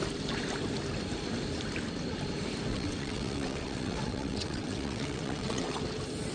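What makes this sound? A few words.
wind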